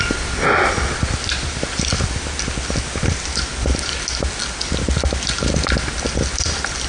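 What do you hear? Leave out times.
A husky eating from a stainless steel bowl.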